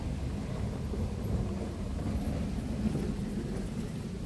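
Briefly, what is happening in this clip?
Wind buffeting the microphone of a handheld phone.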